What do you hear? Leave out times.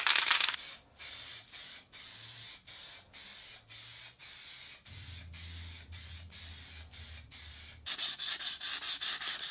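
Sandpaper rubbing by hand on a painted metal grater frame, in many short strokes.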